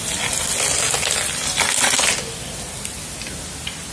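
Water poured from a glass jug into a saucepan of blended peach pulp: a faint splashing pour that stops about two and a half seconds in.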